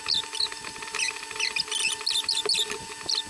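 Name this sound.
mouse clicks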